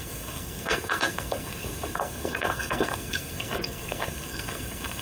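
A person chewing food close to the microphone, with a quick run of crisp crunches starting about a second in and thinning out by about four seconds.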